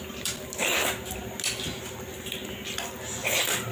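Fingers scraping the last grains of rice off a stainless steel plate: a handful of short scrapes and clicks, the longest cluster near the end.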